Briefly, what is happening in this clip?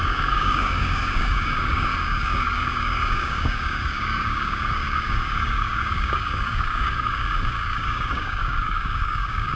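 BMW R 1200 GS LC motorcycle's liquid-cooled boxer twin running steadily while riding on a gravel track, with rumbling wind on the microphone.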